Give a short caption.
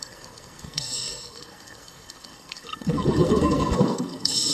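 Scuba diver breathing through an open-circuit regulator.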